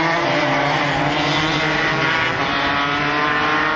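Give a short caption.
Racing karts' small engines running hard around the circuit, several at once, their pitches rising and falling as they accelerate and back off through the corners.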